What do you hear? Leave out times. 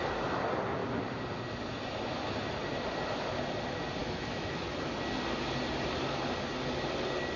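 Jet airliner engines running.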